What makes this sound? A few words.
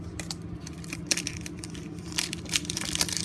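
card pack wrapper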